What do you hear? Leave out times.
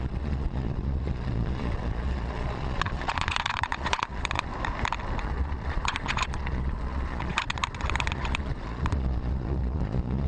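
Wind buffeting the microphone of a camera riding on a moving bicycle: a steady low rumble.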